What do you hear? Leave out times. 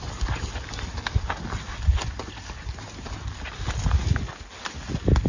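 A small herd of Angus heifers moving about in a dirt pen: irregular hoof steps and knocks with low thumps as they shuffle and walk off.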